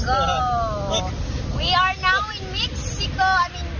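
Road and engine noise inside a car cabin at highway speed: a steady low rumble. Voices talk over it in short bursts.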